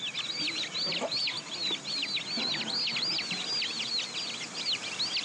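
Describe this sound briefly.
Domestic chicks peeping without a break.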